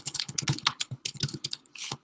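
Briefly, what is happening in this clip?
Typing on a computer keyboard: three quick runs of keystrokes, with a few single clicks between them.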